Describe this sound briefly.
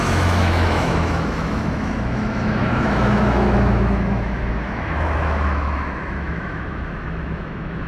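Jet engine noise from a departing Boeing 747-400F freighter.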